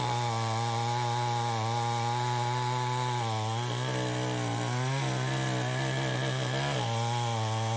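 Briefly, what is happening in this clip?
Chinese-made two-stroke chainsaw running at high revs while cutting mahogany wood.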